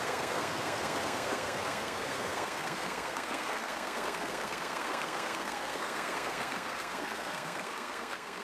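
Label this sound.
creek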